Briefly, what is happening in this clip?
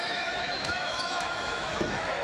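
Basketball game in a large echoing gym: the ball bouncing on the hardwood court, short high sneaker squeaks a few times, and players' and spectators' voices throughout.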